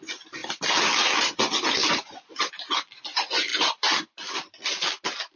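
Latex modelling balloons squeaking and rubbing against each other and the hands as they are twisted and locked into a figure, in a fast, irregular run of short squeaks and scrapes.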